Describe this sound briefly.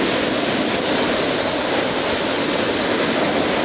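Ocean surf breaking and washing onto a sand beach: a continuous rushing wash with slow rises and falls in loudness.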